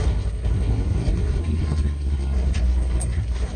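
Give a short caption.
Open game-drive vehicle on the move: a low, steady rumble of engine and tyres mixed with wind buffeting the microphone.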